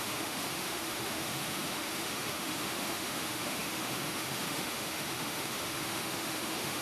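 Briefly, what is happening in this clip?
Steady, unbroken rushing of water that holds an even level throughout.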